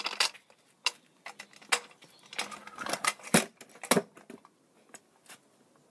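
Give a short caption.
Stunt scooter clattering on paving: irregular sharp knocks from the deck and wheels, with a few short stretches of rolling or scraping.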